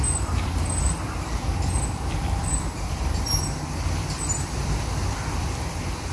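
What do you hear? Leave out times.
Low rumble of wind on the microphone.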